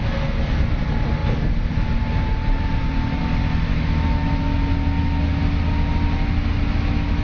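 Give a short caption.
JR 103 series electric train running, heard from inside a motor car: the traction motors and gears whine over the steady rumble of the wheels on the rails, the whine slowly rising in pitch.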